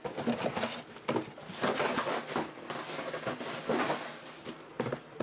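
Small cardboard boxes of trading cards being slid and shuffled by hand across a table. There are irregular taps and knocks as they bump together, and a scraping stretch about two and a half seconds in.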